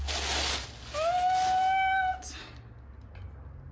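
Plastic wrapping rustling and crinkling as it is handled, then a single drawn-out high-pitched call that rises and holds for about a second before stopping, after which things go quieter with one small click.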